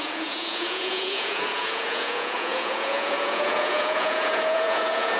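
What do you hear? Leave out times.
Hankyu 3300 series electric train pulling away from the platform: a whine rising steadily in pitch as it gathers speed, over growing running noise from the wheels.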